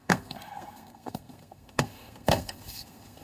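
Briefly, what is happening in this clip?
Four sharp clicks and knocks of plastic trim as the lower dash airbag assembly is worked loose from its clips.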